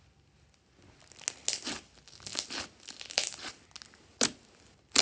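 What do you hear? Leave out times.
Glossy slime with foam beads squeezed and pressed by hand.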